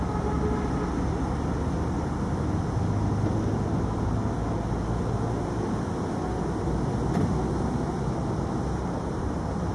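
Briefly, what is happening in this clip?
Steady running of vehicle engines and road traffic, with a constant low engine hum and faint voices.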